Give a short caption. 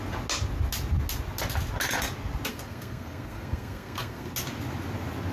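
Scattered, irregular clicks and knocks of a Brother typewriter's plastic case being handled and turned over.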